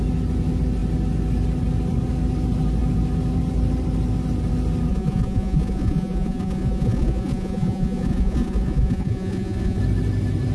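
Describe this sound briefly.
Robinson R66 helicopter in cruise flight, heard from inside the cabin: the Rolls-Royce RR300 turboshaft and rotors make a loud, steady drone with a constant whine.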